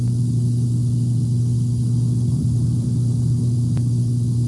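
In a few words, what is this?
electrical hum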